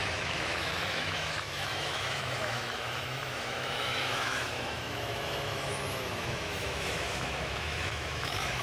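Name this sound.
off-road vehicles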